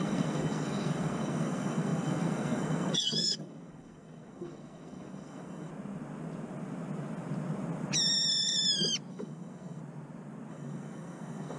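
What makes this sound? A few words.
bulbul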